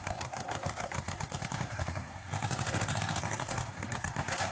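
Small tractor engine chugging in a fast, even beat, getting louder about halfway through.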